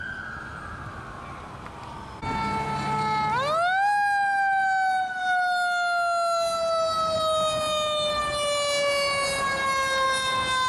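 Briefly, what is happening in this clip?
Fire apparatus sirens wailing on an emergency run.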